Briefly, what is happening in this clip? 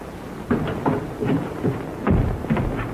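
Footsteps.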